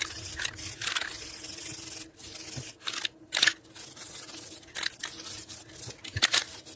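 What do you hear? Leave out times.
Aerosol spray paint can hissing in many short bursts with brief pauses between them.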